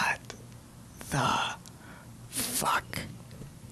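A person's soft, breathy whispered sounds: three short ones about a second and a half apart, with no clear words.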